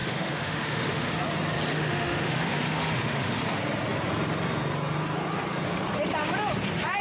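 Roadside traffic noise with a steady engine hum and indistinct background voices, and a few short rising-and-falling calls near the end.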